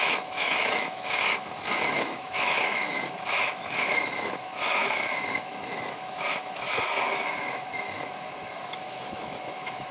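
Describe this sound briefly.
Wood lathe turning a spindle of pale wood while a hand-held gouge and chisel cut into it: repeated scraping, rasping cuts over a steady whine.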